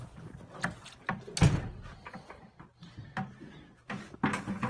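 A run of knocks and thumps from goat kids clambering and bumping about a wooden pen. The loudest knock comes about one and a half seconds in, with a cluster more near the end.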